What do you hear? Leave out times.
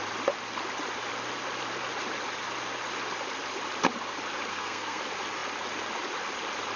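Shallow stream running fast over rocks, a steady rushing and splashing. About a dozen short, sharp knocks and splashes stand out, made as stones are lifted and set down in the water.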